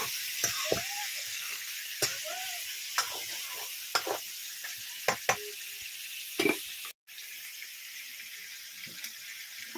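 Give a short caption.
Chicken pieces and onions sizzling in hot oil in a metal kadai, with a metal spatula scraping and knocking against the pan as they are stirred.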